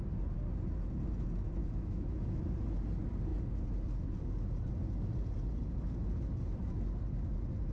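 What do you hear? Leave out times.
Steady engine and airflow noise of an airliner heard from inside the passenger cabin: a constant deep rumble with a faint steady hum above it.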